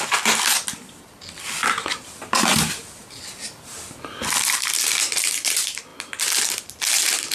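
Light rustles and knocks of cardboard packaging being handled, then a clear plastic bag crinkling in the hands from about four seconds in.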